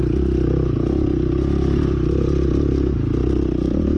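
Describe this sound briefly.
A ridden vehicle running steadily along without letting up, its motor's drone holding an even level.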